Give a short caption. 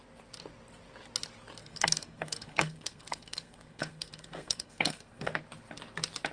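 Eating fried food by hand: a run of sharp crunchy clicks from chewing and from fingers picking food off a metal plate.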